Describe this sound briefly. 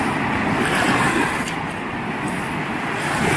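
Colorado River rushing over a rocky riffle.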